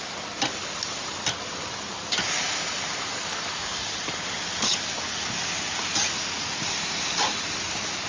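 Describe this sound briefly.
Teriyaki-marinated chicken thighs sizzling on the grate over hot charcoal, with scattered sharp clicks of metal tongs on the grill as pieces are turned.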